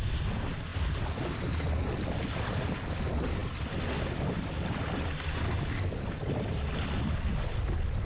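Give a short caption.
Steady, heavy wind noise on the microphone, a low rumble, over water rushing and splashing along the hull of a small sailing dinghy under way.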